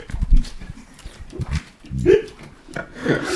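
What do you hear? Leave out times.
A man spluttering out a mouthful of liquid as he breaks into laughter.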